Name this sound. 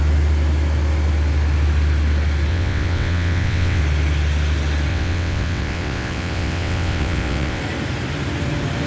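train engine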